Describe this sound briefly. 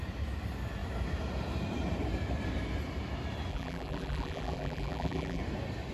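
Loaded freight cars (hoppers and boxcars) of a Florida East Coast Railway train rolling past, their steel wheels rumbling and clacking steadily on the rails.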